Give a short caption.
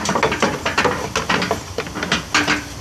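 A hard plastic belt cover knocking and scraping against a Snapper riding mower's steel frame as it is worked into place, in many irregular clicks and clunks.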